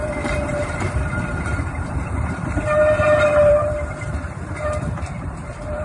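1934 Blackpool Boat Tram streetcar rolling slowly over the rails with a low rumble, its wheels squealing on the curved track. The squeal comes and goes, loudest about two and a half to three and a half seconds in, and it fades as the tram slows to a stop.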